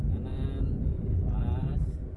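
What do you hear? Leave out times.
Steady engine and road rumble of a moving car, heard from inside the cabin, with indistinct voices breaking in now and then.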